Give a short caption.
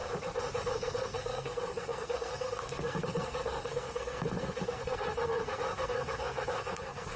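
Jensen live steam engine with a #20 cylinder, fed by a 3-inch electric boiler, running under steam with a steady hissing flutter from its exhaust.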